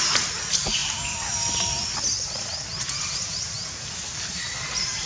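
Outdoor ambience of high-pitched animal chirps and thin whistles, some gliding and some in quick runs, over a steady low rumble, with a few sharp clicks.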